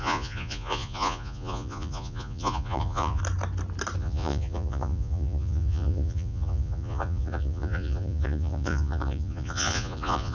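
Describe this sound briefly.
Shiba Inu puppy chewing small pieces of a hard dog biscuit, giving irregular crunches and sharp clicks with pauses between bites, over a faint steady low hum.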